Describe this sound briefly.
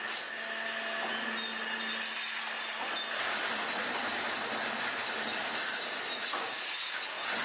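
Automatic concrete block making machine running: a steady motor hum under repeated metallic clanks and knocks of its moulding cycle and pallets.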